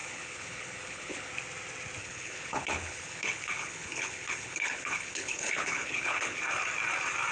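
Steel ladle stirring thick masala paste in an aluminium pressure cooker, with the paste sizzling in hot oil. About two and a half seconds in, the ladle starts to scrape and knock against the pot in quick, irregular clicks.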